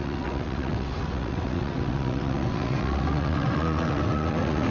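Road traffic noise: a vehicle engine's low rumble over steady road noise, the rumble growing stronger about three seconds in.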